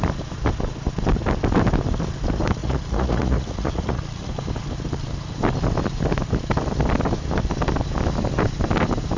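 Tuk-tuk riding along a rough dirt road: a steady low engine hum under wind buffeting on the microphone, with a constant clatter of knocks and rattles from the carriage.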